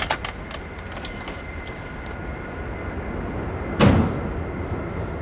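A few quick sharp clicks near the start, then a Mini's car door slamming shut once about three and a half seconds in.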